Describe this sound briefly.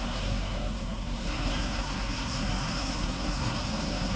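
Diesel engines of a JCB 3DX backhoe loader and an Ashok Leyland tipper truck running close by, a loud steady engine hum.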